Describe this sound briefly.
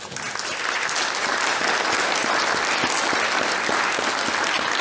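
Senators applauding in a chamber.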